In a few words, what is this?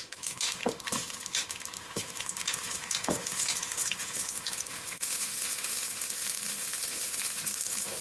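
frying food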